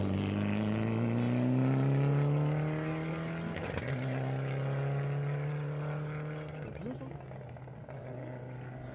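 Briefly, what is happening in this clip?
Two rally cars race past one after the other. Each accelerates hard, its engine pitch climbing through the gears and dropping at each shift.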